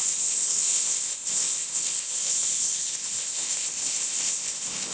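Steady hiss of cooking in a large aluminium pot of onions, green chillies and green leaves being stirred with a ladle, with a steady low hum beneath.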